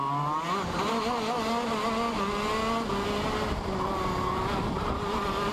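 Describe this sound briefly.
Racing kart's two-stroke engine heard onboard at racing pace, its pitch climbing along each straight and falling off under braking for the corners.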